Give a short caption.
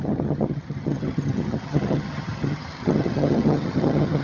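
Street noise from road traffic.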